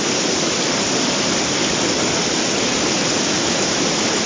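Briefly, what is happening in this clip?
Shallow water running in a thin sheet over stone paving, a steady, even hiss.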